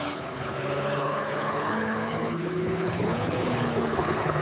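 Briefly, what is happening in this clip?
Ferrari F40 GT's 2.9-litre twin-turbocharged V8 engine under hard acceleration on a race track, its pitch climbing and dropping back at each gear change, over and over.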